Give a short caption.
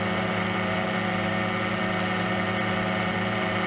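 Aerochute powered parachute's engine and propeller running steadily in cruise flight.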